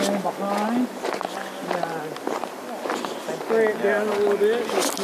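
Footsteps on dry, gravelly ground, several irregular steps with a few sharp clicks, while people talk in the background.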